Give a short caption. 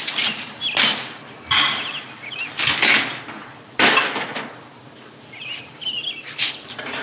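Kitchen clatter: several sharp knocks of cookware being handled at a gas stove, with small birds chirping faintly.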